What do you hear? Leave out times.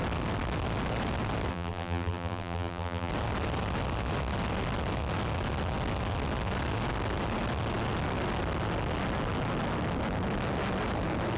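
Road, wind and engine noise inside a patrol SUV driving at speed: a loud, steady rush. A faint tone rises in pitch a few times.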